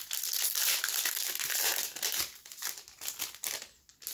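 Trading-card pack's foil wrapper crinkling as it is torn open and crumpled in the hands, a dense crackle that thins to a few light crinkles near the end.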